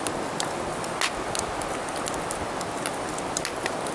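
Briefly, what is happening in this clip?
Wood campfire crackling: a steady hiss with scattered sharp pops.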